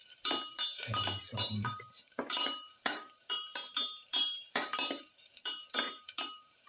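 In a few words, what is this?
spatula and pan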